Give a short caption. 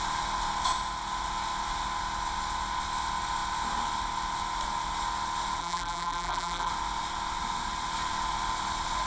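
A steady mechanical drone: a constant high hum over a low rumble.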